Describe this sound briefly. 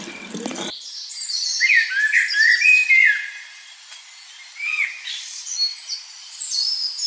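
Three sharp knocks over a cricket's steady chirping. A pause.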